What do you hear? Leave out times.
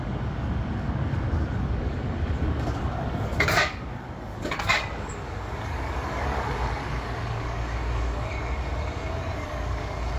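City buses running at a stop and in passing traffic: a steady low engine rumble.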